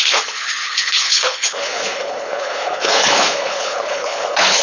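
Sharp clicks and knocks of a wooden wall panel being worked loose and pulled away from its frame: several in the first second and a half, then two more later, over a steady hum that starts about two seconds in.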